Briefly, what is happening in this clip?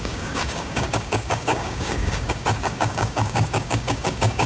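A barbed felting needle stabbing rapidly into white wool roving on a felting pad.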